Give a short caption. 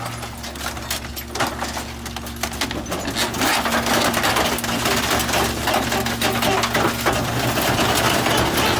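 McNeilus rear-loader garbage truck's hydraulic packer compacting bulky waste, with wood and furniture cracking and splintering over the steady running of the truck's engine.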